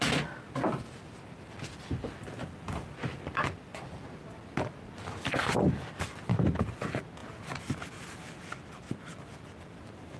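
Paper and card being handled on a craft desk: a sharp click just after the start, then scattered light taps and short rustles as a stamped sheet is lifted and laid onto a card mat.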